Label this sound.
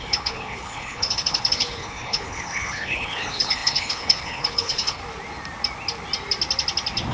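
birds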